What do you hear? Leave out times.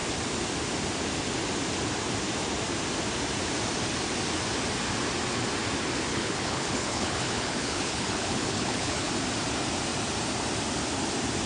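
Overflowing dam: water pouring down the concrete spillway face into the pool below in a steady, unbroken rush.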